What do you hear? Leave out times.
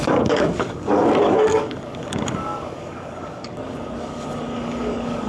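Rear swing doors of a dry van semi-trailer being unlatched and swung open: the metal locking bars, handles and door hardware clank and rattle in two bouts.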